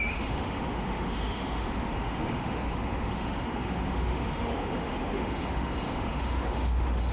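Small birds chirping over steady outdoor background noise with a low rumble. The chirps come in clusters near the start and again near the end.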